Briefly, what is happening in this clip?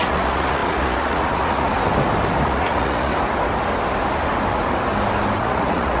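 Steady background noise, an even hum and hiss with no distinct events.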